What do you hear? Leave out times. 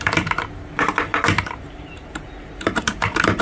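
Typing on an iKBC Poker II 60% mechanical keyboard with Cherry MX Red linear switches and PBT keycaps: quick runs of keystroke clacks in irregular bursts with short pauses between them.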